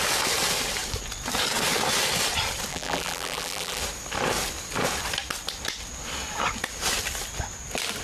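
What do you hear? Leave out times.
Dry branches and leaf litter being dragged and snapped by hand for firewood.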